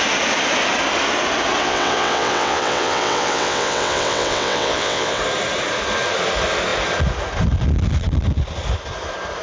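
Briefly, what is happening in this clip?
Kerosene-fuelled micro gas turbine jet engine running steadily: a loud rushing hiss with a thin, steady high whine.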